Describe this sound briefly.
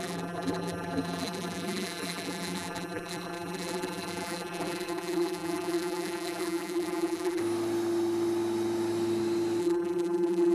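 Parkside PRM 1300 A1 corded electric lawnmower's 1300 W motor and blade running steadily while mowing grass, a steady hum over a noisy whir.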